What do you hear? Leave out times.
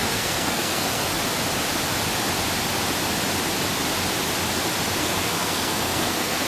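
Havasu Falls and the travertine cascades below it pouring into the pools: a loud, steady rush of falling water.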